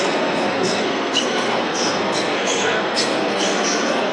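A steady, dense rumbling noise with many short, high squeaks and clicks over it, a few a second, some sliding in pitch.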